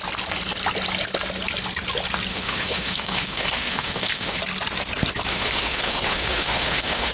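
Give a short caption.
Spring water pouring in a thin stream from a spout into a stone pool, trickling and splashing steadily.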